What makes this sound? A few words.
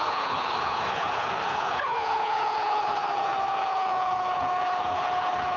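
commentator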